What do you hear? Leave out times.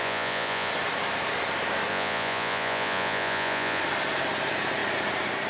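Peterbilt semi truck's diesel engine running at a steady pitch while driving, heard inside the cab.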